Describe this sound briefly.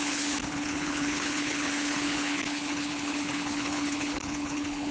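Chicken pieces sizzling as they fry in oil in a hot pan, with a wooden spatula scraping and knocking against the pan a few times as they are stirred. A steady hum runs underneath.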